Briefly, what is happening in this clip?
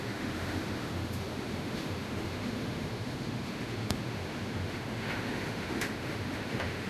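Torrential rain pouring down, a steady even hiss heard through a rain-streaked window.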